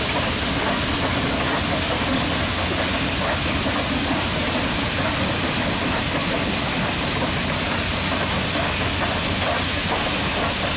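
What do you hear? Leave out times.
Steam locomotive, the 2-6-6-2 Mallet C&O 1309, working past with its passenger train: a steady, noisy rush of steam and running gear that fades slowly as the train pulls away.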